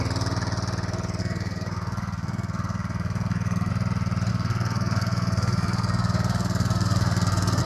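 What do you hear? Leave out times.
Mini tiller's 5.5 hp single-cylinder four-stroke petrol engine running steadily as its tines work the soil.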